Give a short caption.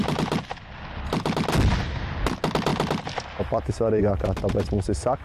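Live-fire gunfire: a few separate shots.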